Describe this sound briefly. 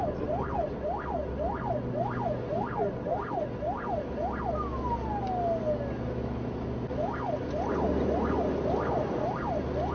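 Police car siren on a fast yelp.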